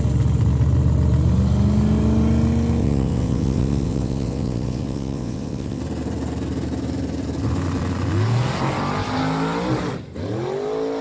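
Drag-racing car engines at the starting line: a heavy rumble, then held at steady high revs while staging. About 7.5 seconds in, the revs climb sharply as the cars launch, break off suddenly for a moment near 11 seconds as in a gear change, then climb again and hold as they pull away down the track.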